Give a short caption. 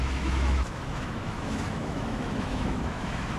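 Street traffic noise with a vehicle engine running.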